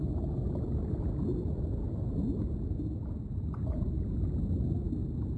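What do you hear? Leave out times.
Deep underwater ambience: a steady low rumble with soft bubbling gurgles.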